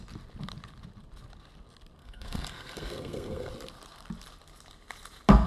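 Paper burger wrappers crinkling and rustling as they are handled, with small scattered clicks. About five and a half seconds in, a single loud knock on the table.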